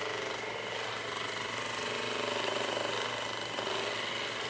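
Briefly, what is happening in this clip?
Handheld percussive massage gun running steadily, pressed against the upper back and shoulders, its sound shifting a little as it is moved over the muscles.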